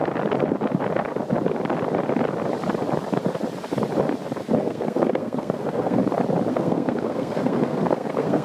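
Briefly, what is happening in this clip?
Ocean surf breaking and foaming up the beach in a steady rush, with wind buffeting the microphone.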